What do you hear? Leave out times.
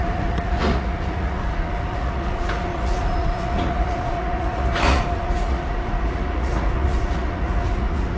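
Steady electrical hum from drink-dispensing appliances (coffee machines, ice machine, water server), with three sharp knocks and a few fainter clicks.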